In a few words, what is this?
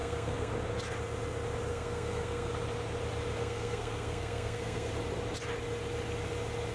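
concrete pump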